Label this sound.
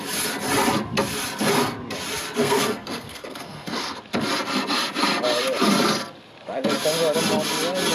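grill brush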